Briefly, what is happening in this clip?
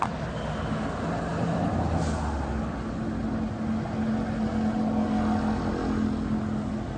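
Street traffic noise as a police escort car drives past, its engine running.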